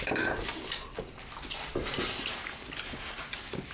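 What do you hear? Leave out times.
Eating at the table: scattered light clicks and clinks of dishes and cutlery as food is picked up by hand from plates.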